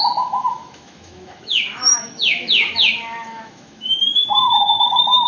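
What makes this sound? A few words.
dove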